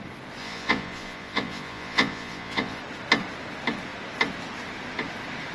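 A string of sharp clicks, about one and a half a second, from a Jeep's front tie rod end as the linkage is worked, which the owner takes for the tie rod's ball end rotating on its ball.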